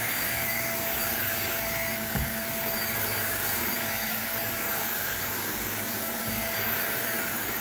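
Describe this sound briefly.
Shark upright vacuum cleaner running steadily with its brushroll on as it is pushed over carpet. Three short sharp clicks cut through the motor sound.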